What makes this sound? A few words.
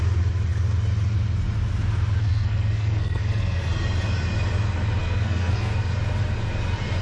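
freight train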